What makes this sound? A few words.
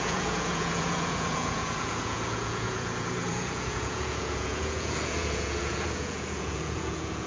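bus engine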